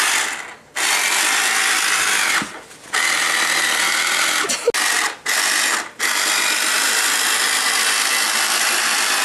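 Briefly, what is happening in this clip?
Electric motor and gearbox of a battery-powered toy ride-on four-wheeler running with a whine, switching on and off over and over.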